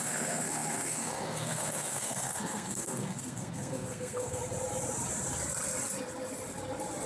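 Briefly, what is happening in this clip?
An off-road vehicle's engine running at a distance, fairly faint and steady, with a few sharp clicks.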